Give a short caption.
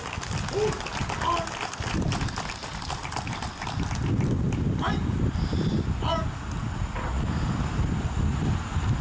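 A woman's held sung note with wide vibrato.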